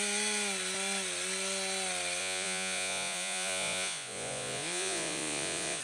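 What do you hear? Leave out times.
Stihl MS 461 two-stroke chainsaw cutting through logs for firewood. It revs up and down between cuts and holds a steady full-throttle pitch under load through two long cuts.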